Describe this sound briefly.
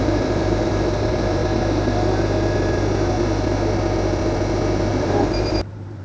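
Small 50 W CO2 laser cutter running a job, engraving and cutting out a logo in 6 mm MDF: a steady mechanical hum from the machine and its fume extractor.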